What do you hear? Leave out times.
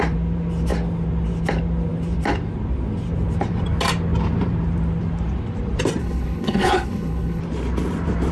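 A kitchen knife chopping vegetables on a cutting board.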